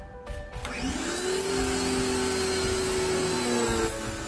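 Electric pressure washer starting up about a second in as the spray gun's trigger is pulled: the motor's tone rises and then runs steadily under the hiss of the water jet hitting concrete, its tone shifting near the end.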